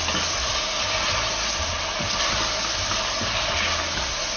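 Lamb pieces and chopped onion sizzling as they fry in olive oil in a stainless steel pot, stirred with a wooden spoon, with a single sharper knock about two seconds in.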